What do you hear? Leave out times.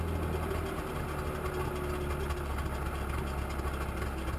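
Selva 45 hp outboard motor idling with its leg in a barrel of water, restarted after more than a year unused, with the idle turned up on both carburettors.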